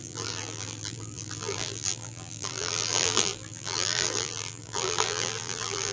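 Radio-controlled 4x4 monster truck running: a steady motor whir under bursts of tyres scrabbling over dirt, dry leaves and bricks.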